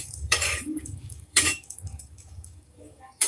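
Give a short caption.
Steel spatula scraping and knocking against a tawa in a string of sharp strokes as a grilled sandwich is pressed and turned over.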